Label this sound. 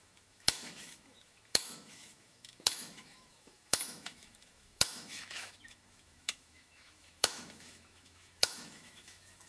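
metal shear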